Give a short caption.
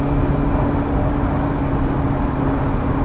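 Suzuki GSR750's inline-four engine running through a Fuel Diablo slip-on exhaust with the dB-killer fitted, cruising steadily.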